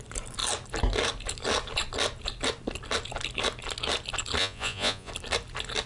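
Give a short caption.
Close-miked chewing of a mouthful of jjapaguri (black bean instant noodles).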